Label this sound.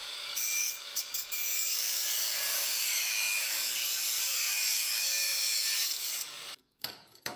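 power tool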